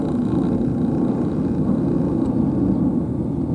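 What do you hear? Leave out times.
Steady low outdoor rumble, with a couple of faint clicks.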